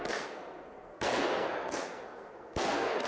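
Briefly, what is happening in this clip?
Aerial firework shells bursting overhead in quick succession.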